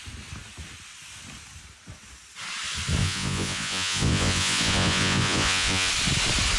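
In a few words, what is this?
wind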